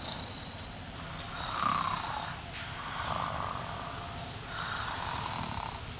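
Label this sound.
snoring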